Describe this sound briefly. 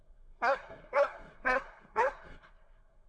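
Norwegian Elkhound bay-barking at wild boar.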